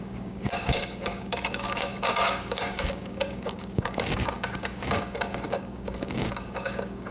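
Irregular light metallic clicks and clinks of a small bracket and bolt being fitted by hand to the aluminium timing cover of a Datsun L26 engine, loudest about half a second in.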